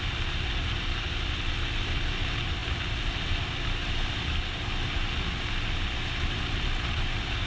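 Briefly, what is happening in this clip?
Motorcycle running at a steady cruise, its engine hum under a steady rush of wind over the action-camera microphone.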